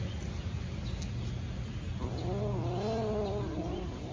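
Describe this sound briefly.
Kitten giving a wavering, yowling growl while eating raw meat, in two bouts.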